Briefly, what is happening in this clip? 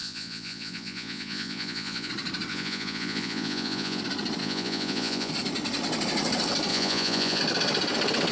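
16mm-scale live-steam Roundhouse Billy locomotive running with its train, a rapid exhaust beat and wheels on the rails growing steadily louder as it approaches.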